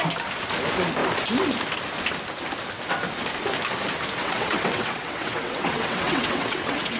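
Hail and rain falling on a patio: a steady dense hiss full of quick, sharp ticks of stones striking.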